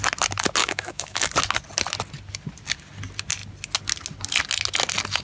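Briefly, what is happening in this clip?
Pokémon trading-card booster pack's foil wrapper being handled and torn open by hand, with a dense, irregular crinkling and crackling that goes on almost without a break.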